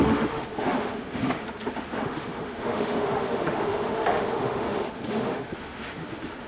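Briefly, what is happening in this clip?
Tap water running onto cherry tomatoes in a metal mesh colander in a stainless steel sink as they are rinsed by hand.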